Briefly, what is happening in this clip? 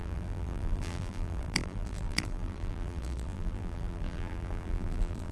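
Computer mouse clicking.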